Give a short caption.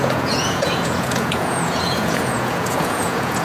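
Rottweiler gnawing and crunching a large raw beef bone: irregular cracks and clicks of teeth on bone.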